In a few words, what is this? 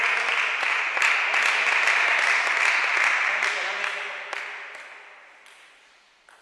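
crowd applause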